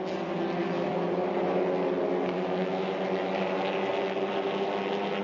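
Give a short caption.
A pack of race cars running through a corner, several engines at once, their pitch falling and rising as they brake, shift and accelerate.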